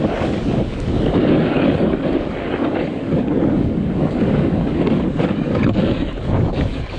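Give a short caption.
A snowboard hisses and scrapes as it slides and carves down steep, soft snow, mixed with steady wind rushing over the GoPro Hero7 Black action camera's microphone. Sharper scrapes come in irregularly.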